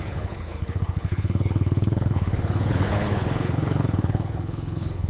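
Motorcycle engine running under load while riding off-road, growing louder about a second in and shifting in pitch midway.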